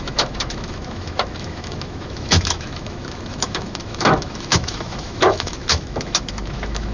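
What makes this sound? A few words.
hail on car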